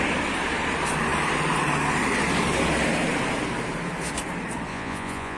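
Road traffic: cars driving past on the street, a rushing tyre noise that swells in the middle with a low engine hum, then fades near the end.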